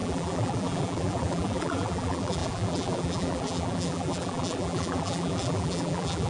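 Flat-blade screwdriver turning the brush cap on an Ingersoll Rand ES60P electric screwdriver. There is a click as the blade seats about one and a half seconds in, then a run of light ticks, about three a second, for some four seconds.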